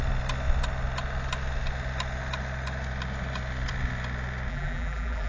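Compact tractor engine running steadily while driving a rear-mounted rototiller through grass and soil, a low hum with a regular light ticking about four times a second.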